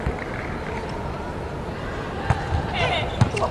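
Low arena crowd murmur between points, with a few soft thuds of a volleyball and a sharper hit about three and a half seconds in as the serve is struck.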